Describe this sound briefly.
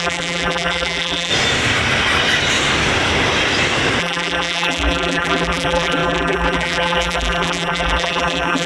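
Double-stack intermodal container well cars of a freight train rolling past at speed: a steady, loud rush and clatter of steel wheels on the rails.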